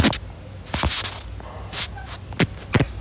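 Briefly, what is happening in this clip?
A rose-ringed parakeet moving and pecking on a hard tile floor.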